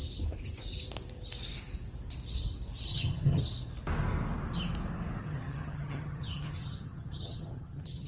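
A bird repeating a short chirp about twice a second over a low outdoor rumble, with a thump about three seconds in and a rush of noise from about four seconds on.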